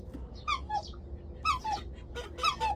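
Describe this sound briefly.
Black swans calling.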